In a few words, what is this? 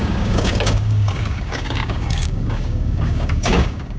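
engine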